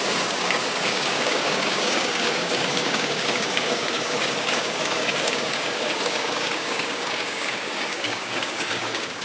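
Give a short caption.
Model railway train running: the small electric motor of an OO-gauge Bachmann SECR C class locomotive whirring steadily as the wheels of the locomotive and its coaches click irregularly over rail joints and pointwork.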